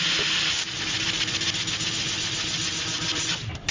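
Tormach 440 CNC mill running a ball end mill through aluminum, under the steady hiss of its Fog Buster mist-coolant spray. The sound drops out near the end with a short click.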